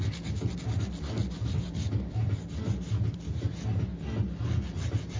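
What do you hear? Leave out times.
Hand-held nail file rasping in quick back-and-forth strokes against the tip of a gel nail.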